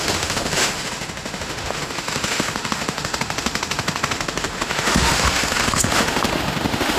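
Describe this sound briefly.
Footsteps crunching through dry fallen leaves and twigs, with branches brushing and snapping past.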